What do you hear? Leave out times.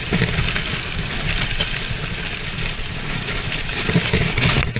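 Mountain bike descending a dirt forest trail at speed: tyres rolling over the trail with wind rumbling on the microphone, and frequent sharp clicks and knocks as the bike rattles over bumps.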